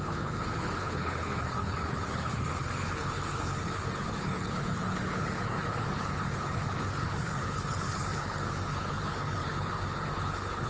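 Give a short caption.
Diesel engine of a Hino FG 235 Ti crane truck running steadily with a steady high whine over it while the HMF 1800 knuckle-boom crane is folded down hydraulically.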